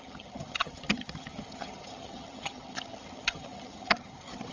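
A slotted metal spoon mashing boiled tapioca with ground coconut in a pot: irregular knocks and scrapes of the spoon against the pot, about a dozen, over a low wind rumble on the microphone.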